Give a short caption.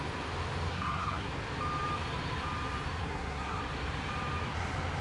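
Heavy diesel earthmoving machinery running steadily, with a reversing alarm beeping in several short runs.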